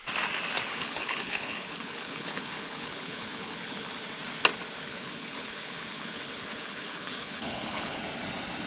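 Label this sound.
camp stove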